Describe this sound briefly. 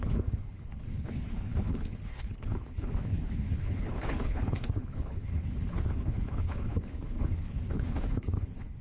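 Santa Cruz Blur mountain bike rolling fast down dirt singletrack, with wind buffeting the action camera's microphone. Tyre noise and a steady stream of short clicks and knocks from the bike as it rattles over roots and rocks.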